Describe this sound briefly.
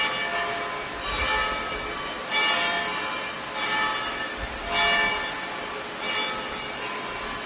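Church bells ringing.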